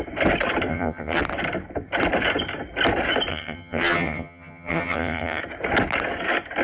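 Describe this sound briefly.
Loud rustling and rubbing of a phone being jostled against clothing and bodies on a bouncing trampoline, with frequent sharp clicks and knocks.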